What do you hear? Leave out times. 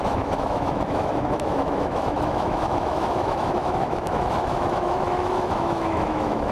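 Late Model Stock race car's V8 engine running on track, heard from on board over heavy wind and road noise.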